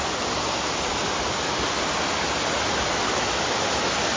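River water rushing steadily over a low stone weir and rocky rapids.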